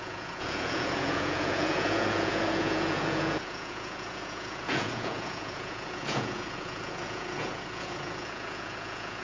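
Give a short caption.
Diesel farm tractor idling to warm up after a cold start in about eight degrees of frost, with two sharp metal knocks and lighter clicks from the loader attachments being handled.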